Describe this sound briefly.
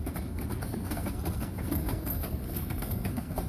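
Freight cars (gondolas, tank cars and a covered hopper) rolling past on steel wheels: a steady loud rumble with clickety-clack as the wheels cross the rail joints.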